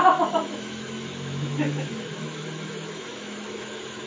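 Handheld hair dryer running steadily, blowing on a client's short hair, with a short burst of voice at the very start.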